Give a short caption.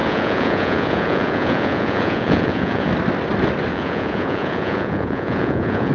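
Steady wind buffeting an outdoor camera microphone, an even rushing hiss with no separate events.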